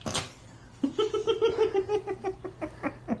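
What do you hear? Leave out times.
A person giggling under a hood.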